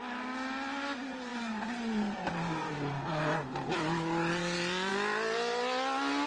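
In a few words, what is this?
race car engine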